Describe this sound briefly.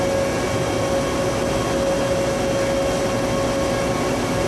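Heavy industrial machinery running steadily: a loud, unbroken drone with a strong steady hum and rushing noise underneath.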